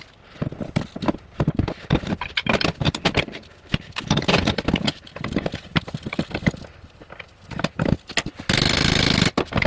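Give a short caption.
Hammer blows and metal clinks, irregular and fast, from driving U-joint caps into a driveshaft yoke.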